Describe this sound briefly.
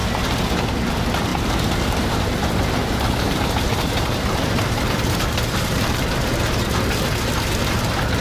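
New Holland TR70 combine running at close range while harvesting soybeans: a loud, steady mechanical noise of the header and threshing, with the engine's low hum underneath.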